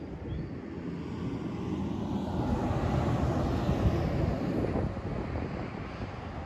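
A vehicle passing over a road bridge: a rumbling noise that swells to a peak about three and a half seconds in and then eases off, with wind on the microphone.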